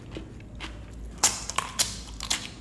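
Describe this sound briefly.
Close-miked eating of dal and rice.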